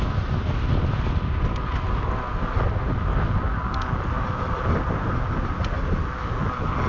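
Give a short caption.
Wind buffeting the camera's microphone while cycling along a paved path, with tyre rolling noise and small knocks from bumps.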